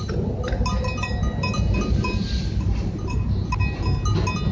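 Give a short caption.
Livestock bleating in the background, with light clinks and knocks of miniature steel and clay cookware being handled and a low rumble of wind on the microphone.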